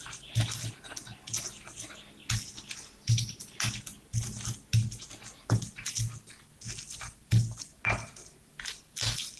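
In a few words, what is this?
mortar and pestle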